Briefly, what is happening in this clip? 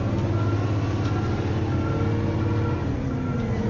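Diesel engine of a heavy yard loader with a car grapple running under load, its revs rising and falling several times as it manoeuvres.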